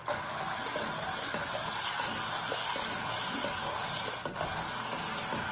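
Handheld immersion blender running in a glass bowl of cream soup and milk, blending it smooth with a steady whirring that cuts off at the very end.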